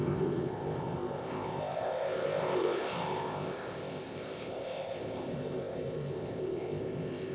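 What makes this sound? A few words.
race car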